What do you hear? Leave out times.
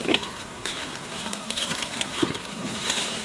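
Elephant bull feeding, with irregular faint snaps, crackles and rustles of branches and dry vegetation being pulled and broken, over a soft steady hiss.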